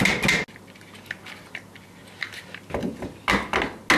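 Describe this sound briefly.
Bladed meat tenderiser with 48 steel blades and return springs being pressed down again and again into raw meat on a plastic cutting board: a string of sharp clacks.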